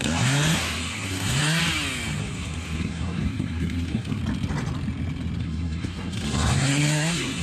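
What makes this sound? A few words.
chainsaw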